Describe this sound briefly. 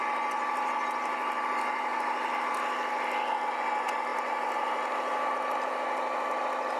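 Radio-controlled tracked dumper's drive motors and gearboxes whining steadily as it drives.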